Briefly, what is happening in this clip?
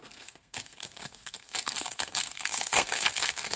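Foil wrapper of a 2021 Playoff football trading card pack being torn open and crinkled in the hands.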